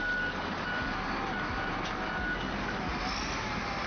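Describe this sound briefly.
Wheel loader's diesel engine running steadily while the machine pushes into a brick wall.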